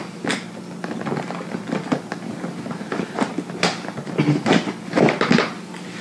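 Hands handling plastic cases and medical supplies: scattered clicks, taps and rustles, the loudest a sharp knock about five seconds in.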